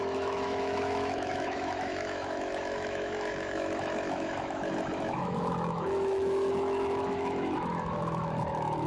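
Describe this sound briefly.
Mini bike's Predator 212cc single-cylinder engine running hard as the bike rides down the road.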